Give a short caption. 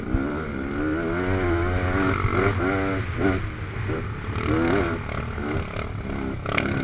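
Dirt bike engine revving up and down as the bike climbs a rocky single track, its pitch rising and falling with the throttle, with scattered sharp knocks along the way.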